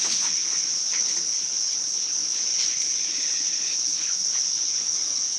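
Crickets trilling steadily at night, one continuous high-pitched note.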